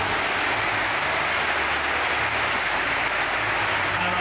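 Audience applauding steadily, a dense clapping from a large crowd.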